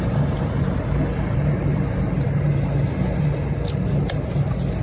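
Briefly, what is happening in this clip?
Boat outboard motor running steadily with a low drone.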